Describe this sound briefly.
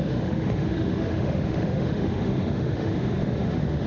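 Airliner cabin noise at a window seat during descent: a steady rumble of engines and rushing air.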